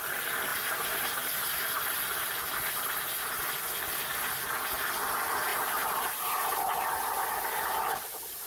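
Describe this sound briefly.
CNC plasma cutter cutting steel plate: a loud, steady hiss from the torch arc.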